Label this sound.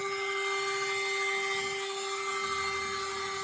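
rotary tool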